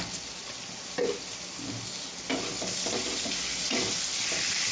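Wooden spatula stirring fried potatoes and pointed gourd in a nonstick kadai, knocking against the pan about four times, the loudest a little over a second in. Oil sizzles under the stirring, growing louder near the end.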